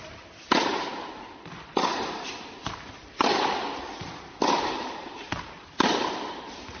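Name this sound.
tennis racket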